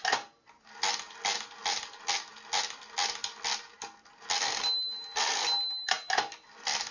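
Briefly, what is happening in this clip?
Addo Multo Model 3 pinwheel mechanical calculator being cranked through a long division: quick clattering crank turns and ratcheting of the carriage and counter.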